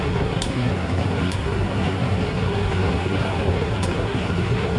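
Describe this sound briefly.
GE-A class diesel-electric locomotive idling with a steady low engine rumble.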